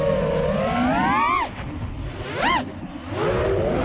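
FPV quadcopter's brushless Stout motors, on FETtec ESCs, whining with pitch that rises and falls with the throttle. The whine climbs, drops away about one and a half seconds in, and gives one quick sharp rise-and-fall throttle punch before climbing again near the end. A low rush of air noise runs underneath.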